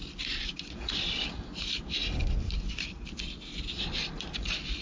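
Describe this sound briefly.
Flat driver of a Leatherman multi-tool scraping and clicking in the battery-cap slot of a Trijicon SRO red dot sight as the cap is worked: a quiet, irregular run of small scratchy scrapes and ticks.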